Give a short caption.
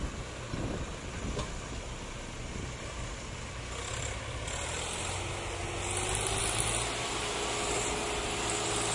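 Swaraj farm tractor's diesel engine labouring under heavy load as it hauls a fully laden soil trolley, hard enough to lift its front wheels.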